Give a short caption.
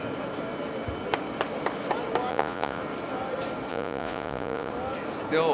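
Distant, unintelligible voices of a football team at practice, calling and talking.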